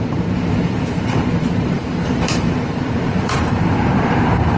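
Three sharp clicks about a second apart as a small plastic engine part and its fuel line are handled on a metal workbench, over a low steady hum.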